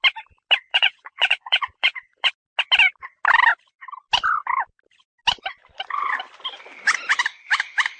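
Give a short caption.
Common moorhen calling: a string of short, sharp clucks and kek notes in irregular bursts, some in quick pairs.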